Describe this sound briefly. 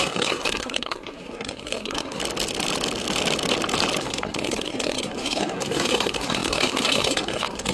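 Downhill mountain bike ridden fast over a rocky dirt track: tyres crunching over dirt and stones, with continuous rattling and clattering from the bike, coming in louder surges over the rougher sections.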